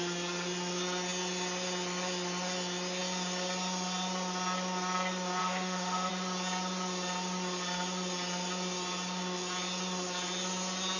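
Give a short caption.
Pneumatic random orbital sander running on a black walnut board: a steady whine with hissing air.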